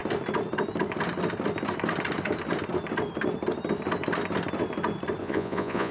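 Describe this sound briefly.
Burning washing machine drum turning slowly, with dense crackling and clattering from the fire and the loose, breaking parts.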